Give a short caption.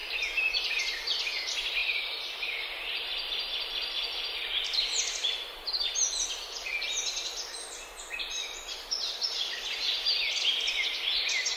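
A chorus of many small birds chirping and singing together, a dense, unbroken stream of short high chirps and trills.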